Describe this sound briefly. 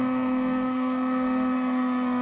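Electric motor and pusher propeller of a Bixler foam RC plane droning at steady cruise throttle, picked up by a camera on the plane.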